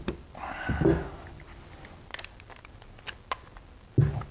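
Wrenches clicking and tapping on aluminium AN fittings as they are tightened into an in-line fuel filter, with a louder clink about half a second in. Tools are set down on the bench with light metal clicks and a soft thump near the end.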